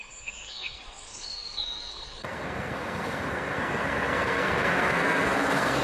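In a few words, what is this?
road traffic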